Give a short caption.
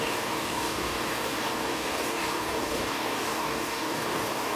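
Aquarium water running steadily: a constant trickle with a low pump hum underneath.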